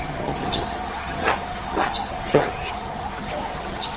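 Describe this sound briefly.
Outdoor bush ambience: a steady high-pitched insect buzz, with about half a dozen short bird chirps and clicks scattered through it.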